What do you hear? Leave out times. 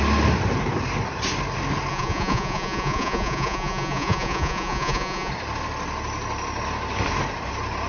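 ACCO side-loader garbage truck running steadily while its hydraulic arm grabs, lifts and empties wheelie bins; the engine revs up briefly several times with the lift cycles. Several sharp bangs come as bins are shaken out and dropped back down.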